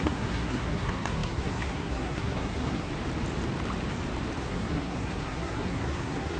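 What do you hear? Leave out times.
Flood-swollen creek running high and fast: a steady rushing of water.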